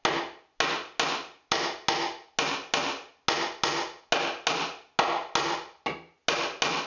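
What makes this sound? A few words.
hammer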